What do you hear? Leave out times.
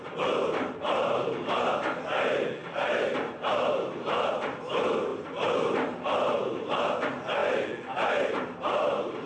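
A large group of men chanting dhikr in unison.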